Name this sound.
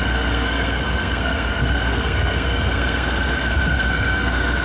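diesel locomotive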